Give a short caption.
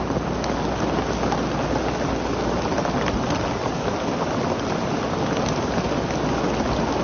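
Heavy rain falling steadily.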